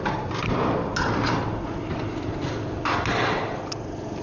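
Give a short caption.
Standing seam steel roofing panel and hand tools being handled on a workbench: irregular clanks, knocks and scrapes of thin sheet metal and tools set down.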